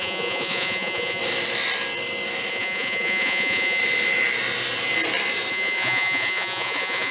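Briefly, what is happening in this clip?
A table saw running steadily while a large sheet of quarter-inch Baltic birch plywood slides across its table.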